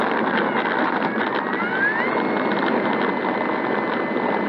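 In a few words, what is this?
RC airplane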